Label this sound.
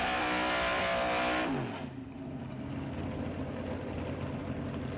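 truck engine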